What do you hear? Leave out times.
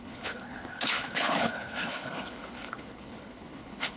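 Mortar being scraped and worked along the top of a volcanic-stone dry wall: an irregular run of scrapes and clinks against stone, with several louder bursts of scraping as more is tipped out of a bucket and spread.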